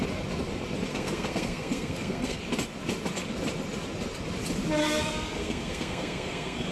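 Kalka–Shimla narrow-gauge toy train running at speed, heard through an open carriage window: a steady rumble with rapid, irregular clicking and clattering of wheels over the rails. A brief pitched tone sounds about four and a half seconds in, and the sound cuts off suddenly just before the end.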